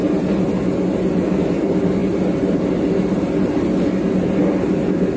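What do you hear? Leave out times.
Combined rice milling machine running: a steady mechanical drone of its motors, fans and milling, with a hum and a hiss.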